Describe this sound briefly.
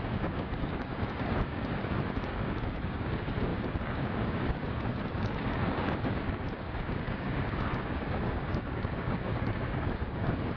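Steady wind rush over the microphone of a Suzuki SV650 motorcycle riding at road speed, with its V-twin engine running underneath.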